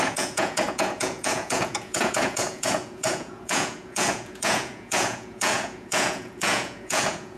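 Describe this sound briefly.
Wire whisk beating melted chocolate into an egg-yolk mixture in a stainless steel saucepan, clicking against the pan in quick strokes.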